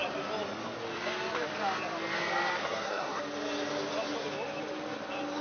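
Race car engines running on the circuit, a steady drone that shifts slightly in pitch, with spectators talking over it.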